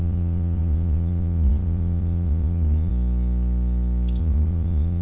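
A few faint computer mouse clicks, as objects are picked on screen, over a steady low hum with many overtones that is the loudest thing throughout.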